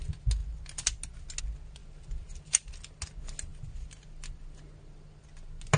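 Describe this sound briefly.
Plastic infinity cube fidget toy being folded and flipped by hand: irregular clicks and clacks as its hinged blocks snap together.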